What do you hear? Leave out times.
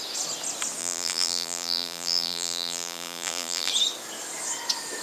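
Birds chirping and twittering in many short, high notes, some sliding down in pitch.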